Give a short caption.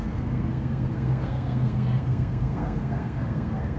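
A steady low rumble.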